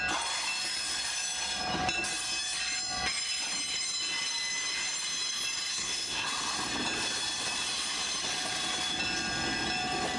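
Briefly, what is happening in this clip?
Freight train of flatcars loaded with railroad ties rolling past, the wheels squealing with clacks over the rail joints.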